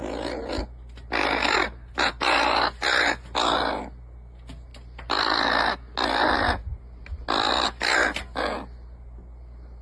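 Crow cawing at close range in two runs of loud, rough calls, about six calls in each, with a pause of about a second between the runs.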